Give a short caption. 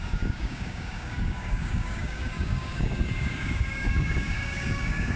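Siemens Vectron electric locomotive pulling away under power.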